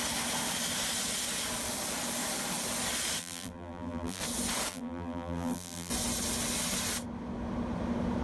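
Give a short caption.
Diesel truck engine idling with a steady hum.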